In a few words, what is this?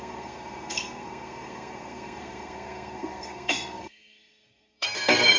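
tyre changer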